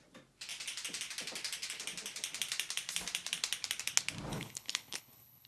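Red acrylic paint pen being shaken, the mixing ball inside rattling in a fast, even run of clicks for about four seconds.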